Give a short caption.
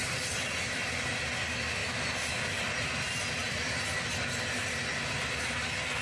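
Coal hopper cars of a CSX freight train rolling past: a steady rumble of steel wheels on rail, with a faint high wheel squeal and occasional sharp clicks from the wheels.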